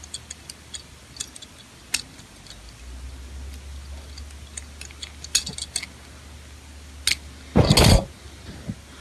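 Small objects being handled by hand: scattered faint clicks and light taps, then a louder short knock-and-rustle a little before the end.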